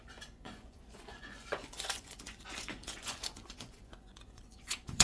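Trading cards and their packaging being handled: crinkling and rustling with light taps, and a sharper snap about four and a half seconds in.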